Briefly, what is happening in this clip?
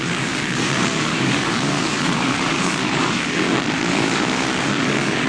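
Four-stroke motocross bikes racing on a grass track, their engines running loud and continuously with no break.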